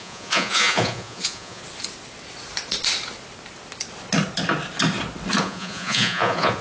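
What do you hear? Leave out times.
Hand tools working on the metal spindle of a wood lathe's headstock: irregular clicks, taps and scrapes of metal on metal.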